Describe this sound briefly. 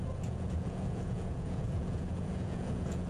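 DSA-class diesel shunting locomotive running along the line, heard from its cab: a steady, loud, low engine drone with scattered short clicks from the running gear on the track.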